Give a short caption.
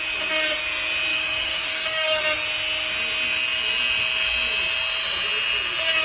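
Handheld corded rotary tool running steadily while routing out the openings for a fill port and a pressure gauge in a cover. Its motor whine sags in pitch now and then as the bit bites into the material, over a steady hiss of grinding.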